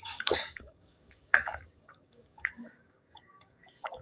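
A man gulping vodka straight from a glass bottle: separate swallows come about once a second, with near silence between them.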